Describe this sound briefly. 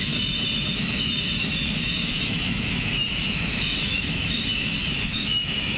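Bi-level Amtrak Superliner passenger cars rolling past on the rails: a steady rumble of wheels with a constant high-pitched ring above it.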